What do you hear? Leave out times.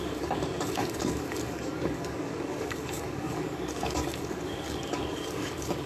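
A hand squishing and kneading chicken pieces in a thick, wet spice marinade in a steel bowl, with scattered light clicks against the bowl over a steady low hum.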